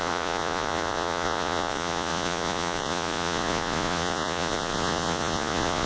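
Heavy rain with light hail pouring down on a street and its pavement: a loud, steady, dense hiss.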